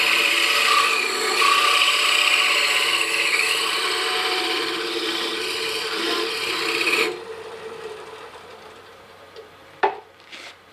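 Hole saw held against a wooden sphere spinning on a lathe, scraping steadily as it trues the sphere round. The scraping stops abruptly about seven and a half seconds in, leaving the lathe running quietly, and two sharp knocks follow near the end.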